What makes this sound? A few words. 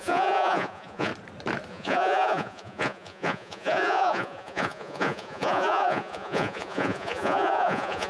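marching soldiers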